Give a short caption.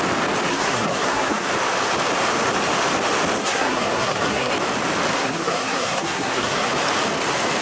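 Steady rushing noise of a heavy vehicle running, with wind buffeting the microphone.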